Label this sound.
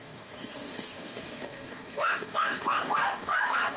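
dog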